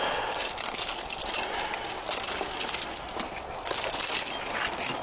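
Rummaging through gear in a car trunk: cords and tools being shifted around, with scattered small clicks, clinks and rattles, busiest about four seconds in.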